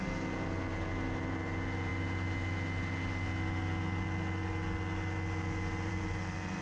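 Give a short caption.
Paratrike's engine and propeller running steadily in flight, a continuous drone over rushing air, with its pitch shifting slightly now and then.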